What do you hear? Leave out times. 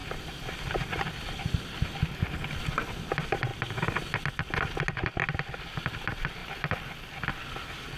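Mountain bike ridden fast down a dry dirt trail: steady rumble of tyres on dirt and gravel, with frequent sharp knocks and rattles as the bike hits bumps and jumps.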